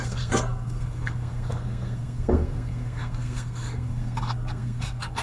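Light handling noise from a cast iron exhaust manifold with a bolted-on bracket being turned in the hand. There is a soft knock about two seconds in and a few faint clicks near the end, over a steady low hum.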